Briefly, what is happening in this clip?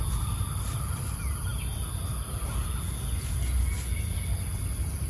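Outdoor rural ambience dominated by insects: a steady high-pitched drone.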